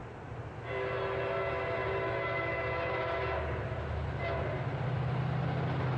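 A MARC commuter train's diesel locomotive approaching, its air horn sounding a chord of several notes: a long blast, a brief toot, then another blast beginning near the end, over the low rumble of the engine. The pattern is a grade-crossing warning.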